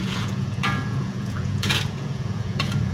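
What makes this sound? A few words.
ladle and wok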